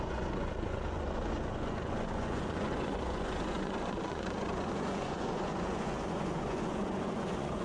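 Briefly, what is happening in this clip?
Rescue helicopter overhead, its rotor and engine making a loud, steady thrum while it lifts a casualty off the cliff on its line.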